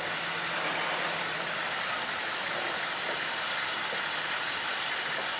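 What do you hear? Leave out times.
Royal Hudson steam locomotive No. 2860 standing with steam up, giving a loud, steady hiss and rumble.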